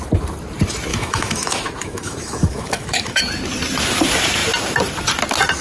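Irregular light clinks and taps of plates, glasses and cutlery on a laden meal table.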